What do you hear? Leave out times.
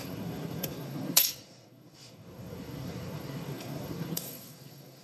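TIG welding arc on a stainless steel buckle, a steady electrical buzz that runs in three stretches with dips between them.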